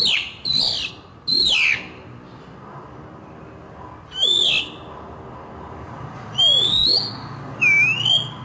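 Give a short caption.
Asian pied starling giving short, loud, rising whistled calls over and over, in quick runs of two to six with short pauses between them. The bird is practising its calls.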